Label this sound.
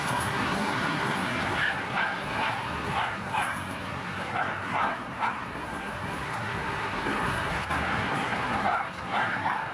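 dog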